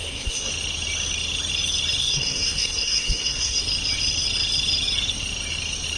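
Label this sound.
insects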